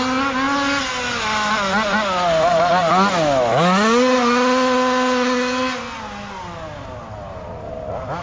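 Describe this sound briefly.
Taylor RC 35cc two-stroke gasoline engine of a 1/5-scale MCD XS5 Max RC car revving up and down over and over as the car accelerates and slows.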